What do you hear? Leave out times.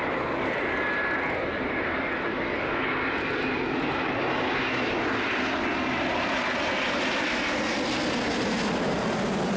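Airbus A350's Rolls-Royce Trent XWB turbofans on landing approach, passing low and close.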